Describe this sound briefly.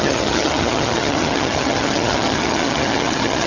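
Fast-flowing mountain creek rushing steadily, with an uneven low rumble underneath.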